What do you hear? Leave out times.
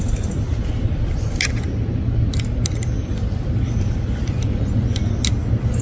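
Small hex key turning tiny screws that fix a stoplight to an aluminium seat block, giving a few faint metal clicks over a steady low hum.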